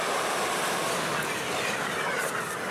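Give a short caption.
Amtrak passenger train behind an AEM-7 electric locomotive passing at speed on snow-covered track.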